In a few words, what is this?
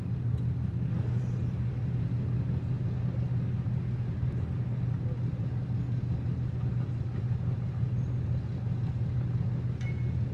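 engine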